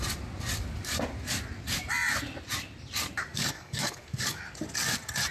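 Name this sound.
fish scaling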